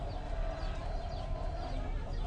Istanbul Galata passage market: chirping toys
27 June 2008, 00:21